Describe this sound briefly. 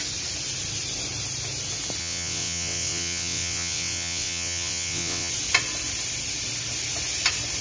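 Steady hiss of workshop background noise.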